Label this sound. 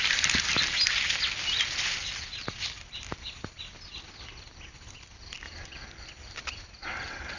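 leaf rustling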